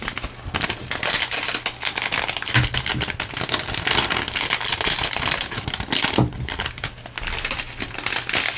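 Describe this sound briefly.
Plastic foil sachets of Samyang spicy chicken ramen sauce and flakes crinkling and tearing as they are handled, opened and shaken out by hand.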